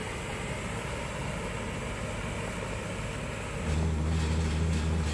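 Heavy diesel excavator engine running steadily. Almost four seconds in the sound steps up to a louder, closer, steady low drone.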